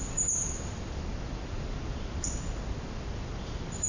Platak, Croatia, Birds - Birds Fly Chainsaw